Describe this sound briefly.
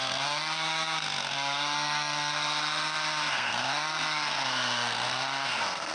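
Stihl two-stroke chainsaw cutting a hole straight down through pond ice, its engine revving up and easing off again and again as the chain bites in.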